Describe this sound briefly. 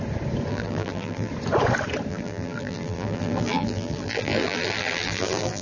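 Water trickling and lapping around a small wooden canoe as a wet gill net is hauled in over the side by hand, with occasional small splashes and knocks.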